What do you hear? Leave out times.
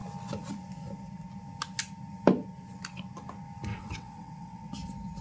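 Handling noise: scattered clicks and knocks as hands move a lavalier microphone, its cable and a small radio-cassette player.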